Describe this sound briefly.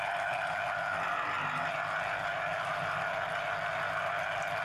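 Small electric citrus juicer's motor whirring steadily as an orange half is pressed onto its spinning reamer.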